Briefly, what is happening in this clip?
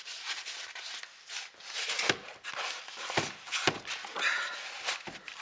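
Rustling and rubbing of a battery cover being worked down over a car battery's plastic case.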